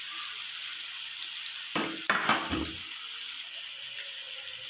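Sizzling in a steel cooking pot as chopped parwal (pointed gourd) are tipped into it, with a few knocks and clatters of steel against the pot about one and a half seconds in.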